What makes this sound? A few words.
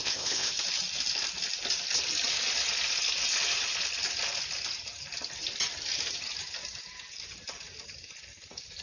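frying food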